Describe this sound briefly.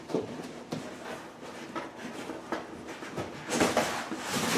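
Large cardboard TV carton sliding down over a packed base of foam and cardboard inserts, with cardboard rubbing and scraping in irregular bursts.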